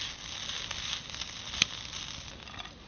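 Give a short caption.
Noodles and bean sprouts sizzling in a hot wok over a campfire, stirred and tossed with tongs, with small scrapes and ticks against the pan.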